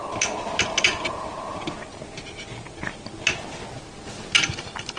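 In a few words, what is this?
circuit board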